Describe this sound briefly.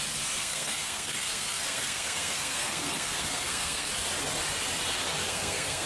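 High-pressure washer jet spraying water onto a livestock trailer's wooden-slatted floor and metal walls: a steady rushing hiss of spray and splatter.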